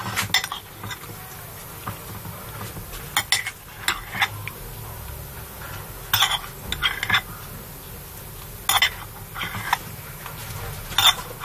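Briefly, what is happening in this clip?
Cutlery clinking against a plate: a dozen or so sharp clinks at irregular intervals, over a low steady hum.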